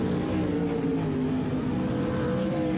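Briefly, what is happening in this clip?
Several LS1 V8 sprint car engines running on a dirt oval, their pitch rising and falling as the cars lap.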